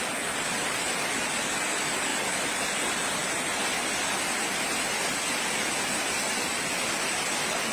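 Muddy floodwater flowing fast down a street, a steady, unbroken rushing noise.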